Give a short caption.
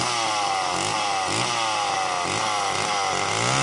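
McCulloch Pro Mac 850 two-stroke chainsaw running under load while cutting through a 26-inch hickory round.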